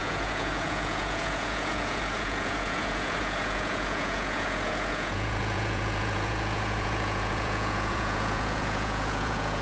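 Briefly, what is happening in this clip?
Tractor engines running steadily.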